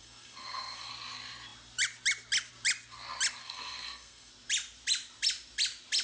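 Squeakee balloon-dinosaur toy set squeaking: short, sharp squeaks, five in an uneven group and then a pause, followed by an even run of six at about three a second, as the freshly battery-powered toy is tested.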